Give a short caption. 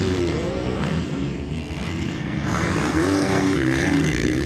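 Several motocross bikes racing on a dirt track, their engines revving up and down in pitch as the riders work through turns and jumps.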